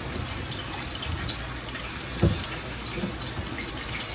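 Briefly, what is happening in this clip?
Small wet splashes and drips of liquid as a hand works pieces of food in a bowl.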